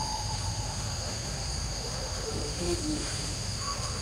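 Forest insects chirring in a steady, unbroken high drone at two pitches, faint.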